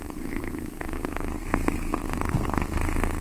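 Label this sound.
cat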